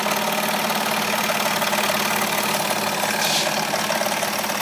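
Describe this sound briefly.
Toy live-steam stationary engine running steadily, its flywheel spinning.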